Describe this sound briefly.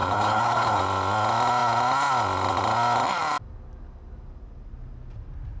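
The 4.6 cc nitro glow engine of a four-wheel-drive RC monster truck running, its pitch rising and falling again and again as the throttle is blipped while it drives.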